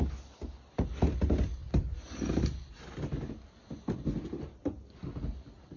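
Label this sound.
wind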